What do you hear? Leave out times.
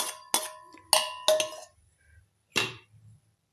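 Steel bowl knocking against the rim of a stainless steel mixer-grinder jar as fried ginger pieces are tipped in.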